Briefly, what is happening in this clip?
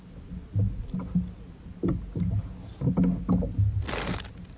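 Soft low bumps of handling.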